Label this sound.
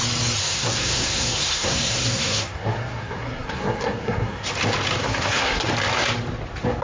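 spray can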